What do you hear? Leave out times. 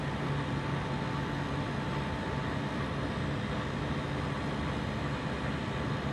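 A compressor running steadily: an even mechanical hum with a low drone and a higher held tone, unchanging throughout.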